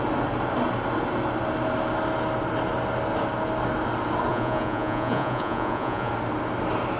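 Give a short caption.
John Deere backhoe loader's diesel engine running steadily as the backhoe arm digs.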